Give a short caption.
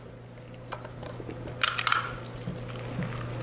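Lemon half crushed in a hinged hand-held citrus press: a few soft clicks and squeaks as the press closes.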